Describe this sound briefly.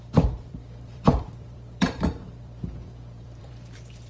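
Chef's knife chopping boiled spinach on a plastic cutting board.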